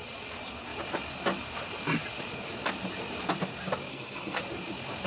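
Cleaver knife chopping a lime on a cutting board: about seven short, sharp knocks, spaced half a second to a second apart, starting about a second in, over a steady hum.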